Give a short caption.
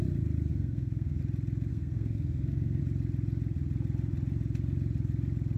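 Can-Am Ryker Rally's three-cylinder engine running through a Brannon King aftermarket exhaust fitted with a baffle, revved so the pitch rises and falls again and again.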